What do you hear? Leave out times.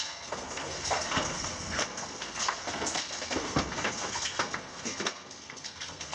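Demolition debris: broken masonry and concrete clattering and crashing down onto the pavement in a continuous shower of impacts.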